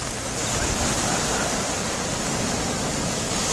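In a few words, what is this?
ocean waves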